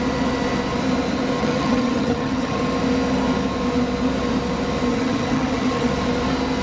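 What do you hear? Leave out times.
Intermediate copper wire drawing machine with online annealer running steadily: a constant machine drone with several steady whining tones layered over it.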